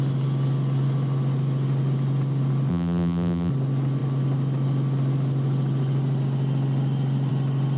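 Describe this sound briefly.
Helicopter in flight heard from inside the cabin: a loud, steady drone of rotor and engine with one strong low hum that does not change.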